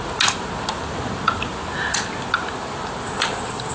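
Small hand tool clicking against the scooter's screws and metal parts while the screws are checked for tightness: about six short, sharp clicks at uneven intervals, the loudest about half a second in.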